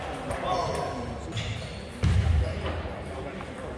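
Table tennis play in a sports hall: light clicks of the ball and a heavy low thud about two seconds in, over voices.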